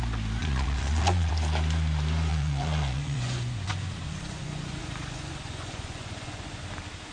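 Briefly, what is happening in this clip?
Maruti Suzuki Omni van's small three-cylinder petrol engine pulling up a rocky dirt track, its pitch rising and falling with the throttle.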